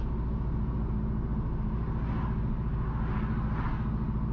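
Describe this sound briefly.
Steady low rumble of a car's engine and tyres heard from inside the cabin while driving along a highway.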